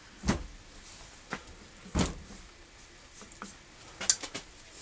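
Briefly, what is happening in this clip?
Scattered knocks and clicks of metal parts being handled and fitted on a workbench while a small guillotine is put back together: about half a dozen separate strikes.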